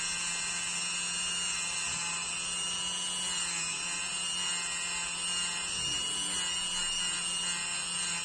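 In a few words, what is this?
rotary tool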